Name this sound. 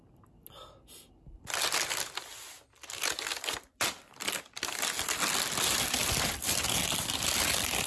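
plastic bag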